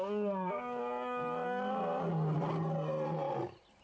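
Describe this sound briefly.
Male lions fighting, giving two long, wavering roaring snarls.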